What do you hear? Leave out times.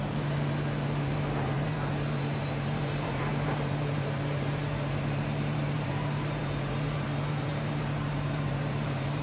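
A steady low mechanical hum with a constant pitch.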